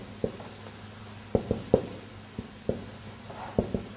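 Dry-erase marker writing on a whiteboard: a faint string of short, irregular squeaks and taps as the strokes are drawn.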